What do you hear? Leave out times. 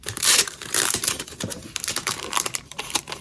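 Clear plastic wrapping crinkling and tearing as it is pulled off a postcard set.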